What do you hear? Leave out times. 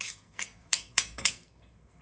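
Kitchen utensils and dishes clinking and knocking in a string of short, irregular clatters.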